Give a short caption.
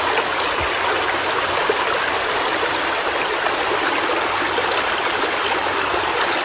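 Steady rushing of a shallow river flowing over rocks, an even hiss with no breaks.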